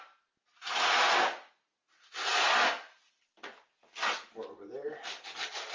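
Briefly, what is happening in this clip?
Notched trowel scraping thinset tile mortar across a shower wall as it combs ridges into it.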